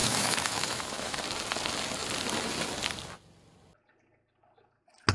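A car tyre rolls over and crushes a row of brittle pink sticks, a loud, dense crackling crunch that starts abruptly and stops after about three and a half seconds. Near the end comes one sharp crack as a car tyre crushes a plastic toy kaleidoscope.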